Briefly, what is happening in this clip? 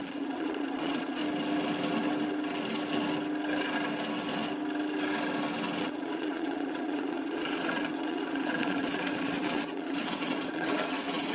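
A wood lathe spinning an oak blank while a turning gouge cuts into it, giving a continuous rough scraping hiss of shavings being peeled off.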